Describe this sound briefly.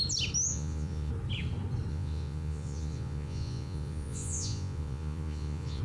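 Blue-black grassquit (tiziu) singing.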